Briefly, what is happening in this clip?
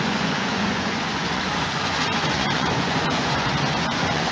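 A long electric freight train passing close by, hauled and pushed by ÖBB Taurus electric locomotives: a steady rumble and clatter of steel wheels on the rails from the rolling wagons.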